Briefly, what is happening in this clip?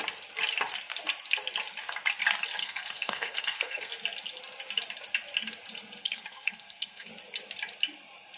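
Cinnamon, cloves and fennel seeds sizzling and crackling in hot oil in a non-stick kadai, a steady fine spattering.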